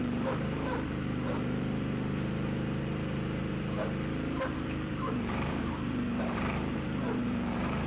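Riding lawn mower engine running steadily at high throttle while the mower is bogged in mud, its pitch wavering under load in the second half, with a couple of sharp clicks.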